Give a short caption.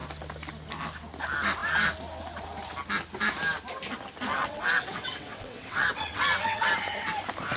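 Domestic geese honking many times in short, repeated calls, with a low steady hum underneath.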